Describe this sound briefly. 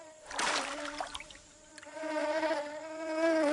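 A flying insect's wings buzzing in a steady, pitched hum.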